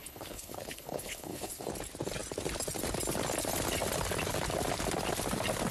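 Horses' hooves galloping on a forest track, a rapid run of hoofbeats that grows louder as the riders approach, loudest in the second half.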